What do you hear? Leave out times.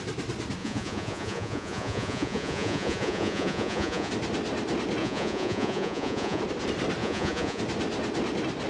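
Model steam locomotive's sound system.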